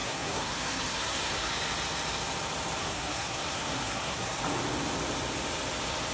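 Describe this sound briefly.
CNC vertical milling machine cutting steel: a steady spindle hum and cutting noise with coolant spray, broken by a few brief sharper noises.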